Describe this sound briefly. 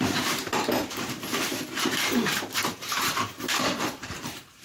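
Handling noises as a TV wall-mount kit and its plastic parts pouch are gone through: irregular rustles and knocks.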